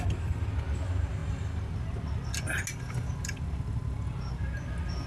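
Steady low background hum with a few light clicks of small parts being handled, a cluster about two and a half seconds in and one more near the end.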